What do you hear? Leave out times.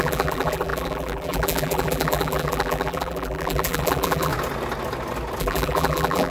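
Scania V8 diesel truck engine running at idle.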